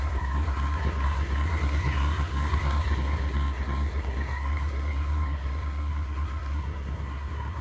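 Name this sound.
motorcycle engine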